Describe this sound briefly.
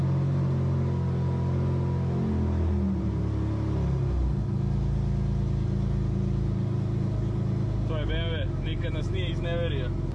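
Turbocharged BMW M50 straight-six in an E46 Compact, heard from the cabin.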